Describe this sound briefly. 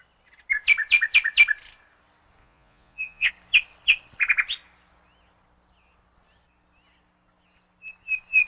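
Bird-like chirping.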